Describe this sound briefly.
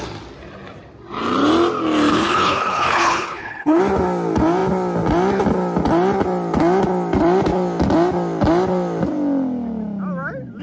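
A car engine revving hard.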